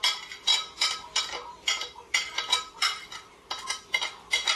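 A spoon scraping and tapping a ceramic plate in quick strokes, about three a second, pushing ground spice off the plate.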